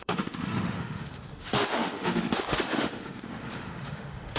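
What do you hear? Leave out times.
Shotguns firing at ducks: about half a dozen shots in an uneven volley from several hunters.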